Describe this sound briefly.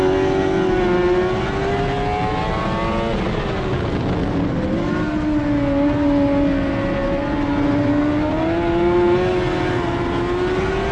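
Dirt-track race car engine at racing speed, heard from inside the car's cockpit, its revs climbing and dropping back several times.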